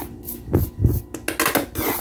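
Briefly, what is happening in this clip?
Kitchen utensils and containers clicking and knocking against a stainless steel pot as mayonnaise is spooned out over the macaroni.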